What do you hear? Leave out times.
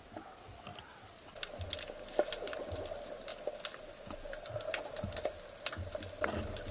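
Underwater ambience heard from a camera on a speargun: a continuous crackle of irregular small clicks over a faint steady hum.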